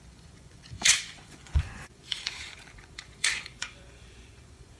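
A few sharp clicks and a low knock from handling a laser-cut wooden ballista toy: one loud click about a second in, a dull knock just after it, then lighter clicks.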